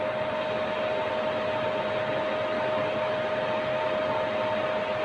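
Steady fan-like hiss with a constant mid-pitched hum, unchanging throughout.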